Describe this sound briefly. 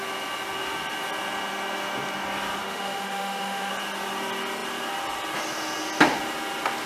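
Powered-up 2007 Haas SL20T CNC lathe and its bar feeder humming steadily at idle, a machine hum with several steady tones.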